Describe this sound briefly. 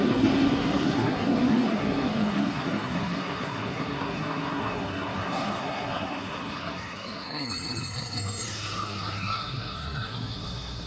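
A rubber-tyred Paris Métro line 14 train pulls into the station and brakes to a stop.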